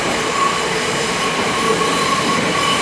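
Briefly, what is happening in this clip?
Inside a running 81-765 "Moskva" metro car: the steady rumble of wheels on the track.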